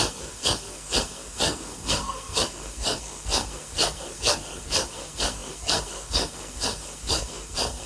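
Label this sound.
breathing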